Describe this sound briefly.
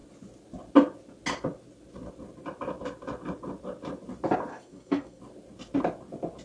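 Wooden drawer being handled.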